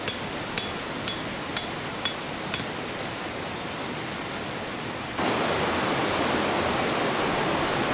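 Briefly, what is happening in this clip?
A valley stream rushing steadily.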